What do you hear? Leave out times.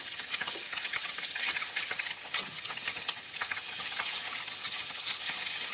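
Chicken wings sizzling in hot oil in a frying pan.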